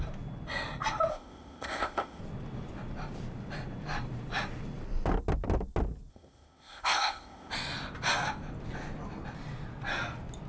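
A woman panting and gasping in quick, short breaths, and about halfway through, four quick knocks on a wooden door.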